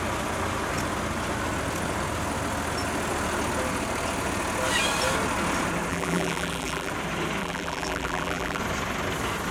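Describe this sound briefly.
Heavy diesel trucks and their trailers running slowly past in a line, a steady low engine rumble.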